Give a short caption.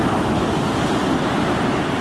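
Ocean surf: waves breaking and washing up a beach, a loud, steady rush of water.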